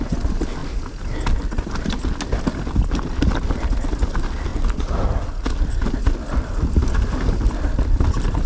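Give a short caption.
Mountain bike clattering over rocky trail: a fast, uneven run of knocks and rattles from tyres striking rock and the bike shaking, over a steady rumble.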